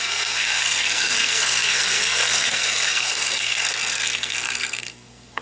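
Small electric motor and gears of a cheap model steam locomotive whirring with a fine rattle as it runs along the track, cutting off about four and a half seconds in.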